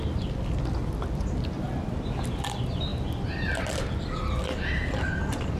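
A Doberman chewing raw meat, with a few sharp crunching clicks spaced about a second apart, over a steady low rumble. Short bird chirps come through in the middle.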